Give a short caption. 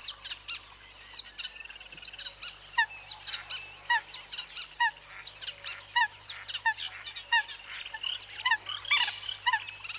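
A chorus of birds calling.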